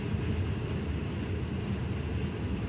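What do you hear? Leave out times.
Passenger train running, heard from inside a carriage with open windows: a steady rumble of the wheels on the rails and the carriage in motion.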